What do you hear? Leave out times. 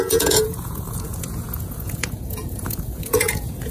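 Stainless steel pot and mug clinking as boiling water is poured from the pot onto coffee grounds in a steel mug: a few sharp metal clinks.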